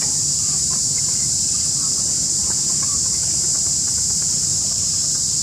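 Steady, high-pitched drone of an insect chorus, with a few faint short bird calls in the background.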